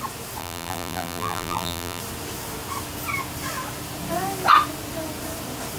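Puppies whimpering in short, high little whines, with one sharp yip a little under four and a half seconds in.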